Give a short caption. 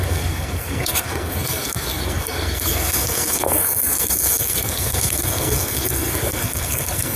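A bun frying in oil in a pan over a small wood fire, sizzling steadily, over the rush of a flowing river. About five sharp clicks and ticks stand out.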